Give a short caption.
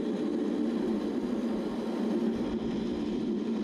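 Razor Crazy Cart electric drift kart running over asphalt: a steady rolling rumble with a faint electric-motor whine that rises and falls in pitch as the speed changes.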